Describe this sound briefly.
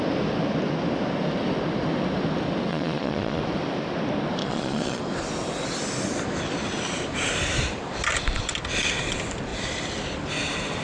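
Steady wind and sea noise rushing on the microphone.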